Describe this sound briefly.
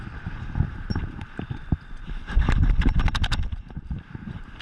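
Rapid, irregular thuds of a running Gordon Setter's strides, jolting the GoPro camera on her collar as her paws pound the wet sand.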